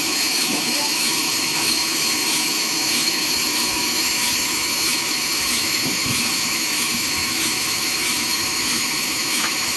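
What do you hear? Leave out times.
Horizontal bandsaw machine running, a steady loud hiss with a faint high whine.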